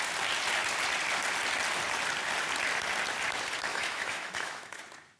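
Audience applauding, with a few sharper single claps standing out, dying away about four and a half seconds in.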